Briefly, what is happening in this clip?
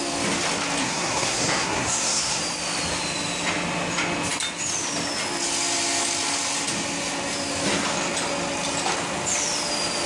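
Automatic double-mold grinding-wheel making machine running: a steady mechanical hum with short metal clatter from the molds and parts.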